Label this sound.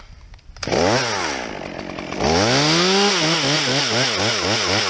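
chainsaw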